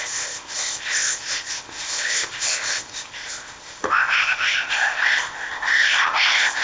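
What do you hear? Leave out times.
Pan-tilt micro servos of a Pixy (CMUcam5) camera buzzing in rapid, irregular short bursts as the camera tracks a moving object.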